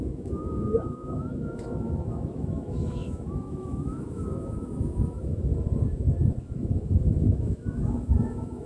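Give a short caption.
Wind buffeting the microphone.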